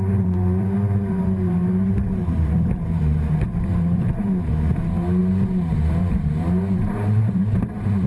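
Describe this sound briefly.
Engine of a small motor craft running at speed across the water, its pitch wavering up and down with a couple of brief dips, over the steady rush of water and spray.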